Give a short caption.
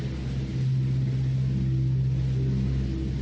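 A canal cruiser's inboard engine running at a steady cruising speed: a constant low drone that holds one pitch.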